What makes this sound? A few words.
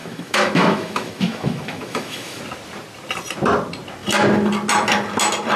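drain parts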